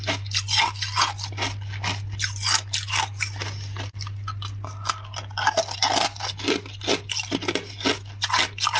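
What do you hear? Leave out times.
Hard clear ice cubes being bitten and crunched between the teeth, close to the microphone: a dense run of sharp cracks and crunches with brief pauses, over a steady low electrical hum.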